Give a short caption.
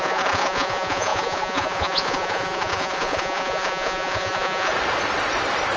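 Steady outdoor background noise, an even hiss.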